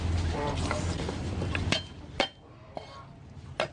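Steel cleaver chopping garlic cloves on a thick wooden chopping board: three sharp chops, two about half a second apart in the middle and a third near the end.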